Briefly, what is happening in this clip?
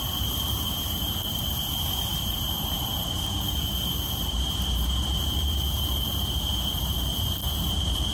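Cicadas droning in one steady, unbroken high-pitched tone over a faint even hiss.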